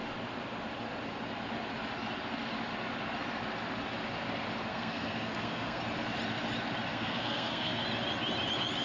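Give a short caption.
Heritage EMD diesel-electric locomotives, B class B74 and S class S303, running with their train, their two-stroke diesels growing steadily louder as the train draws nearer.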